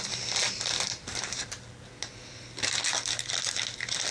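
Plastic toy packaging being crinkled and unwrapped by hand, in crackly bursts that pause about two seconds in, with a single click during the pause.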